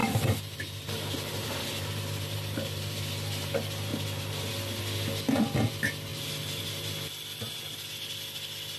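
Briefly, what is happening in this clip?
Cumin seeds sizzling in hot oil in a steel pot, stirred and scraped with a wooden spatula.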